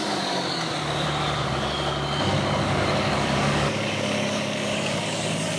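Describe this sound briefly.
Red International Harvester Farmall pulling tractor's diesel engine running hard under load as it drags a weight-transfer sled, with a steady high whine over the engine note.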